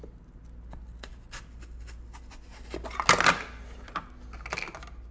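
Potato pushed repeatedly across the blade of a plastic microwave chip maker's slicer lid: a run of short scraping strokes and light clicks as paper-thin slices drop into the plastic bowl, with a louder plastic clatter a little past halfway.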